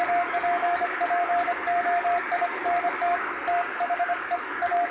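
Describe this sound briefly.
Morse code (CW) on a shortwave receiver: a single steady tone keyed on and off in rapid dots and dashes, half-buried in a continuous wash of static and hiss. The code spells out English plain-language text.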